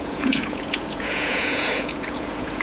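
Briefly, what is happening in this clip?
Wet, sticky squelching of fingers pulling apart curry-soaked mutton, with short sharp clicks and smacks in between.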